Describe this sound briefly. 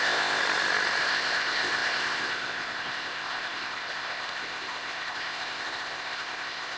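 Microlight trike's engine and propeller running at low power while taxiing on grass.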